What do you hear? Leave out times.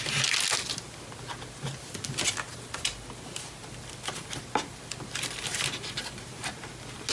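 Paper and card being handled, glued and pressed flat by hand: quiet rustles and light taps.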